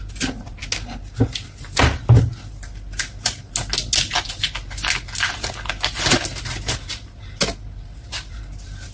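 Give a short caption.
Plastic and metal parts of a Makita 9237C polisher being handled and pried apart on a workbench.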